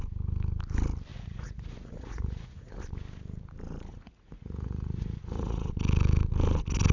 Sound effects > Animals
Perran - Happy resting cat sounds
Subject : Perran, a middle aged chonky female cat. Happy resting sounds. Date YMD : 2025 November 13th at 03h30 Location : Albi 81000 Tarn Occitanie France. Hardware : Dji Mic 3 as mic and recorder. Weather : Processing : Trimmed and normalised in Audacity.